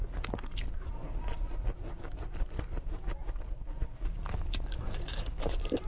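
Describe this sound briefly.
Close-miked chewing: a run of wet mouth clicks and crunchy bites.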